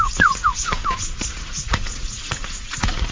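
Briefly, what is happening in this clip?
Footsteps and a wooden walking stick knocking irregularly on a forest trail, with leaves and brush rustling.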